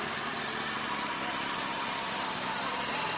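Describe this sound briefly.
Small outboard motors running on the river with a steady drone.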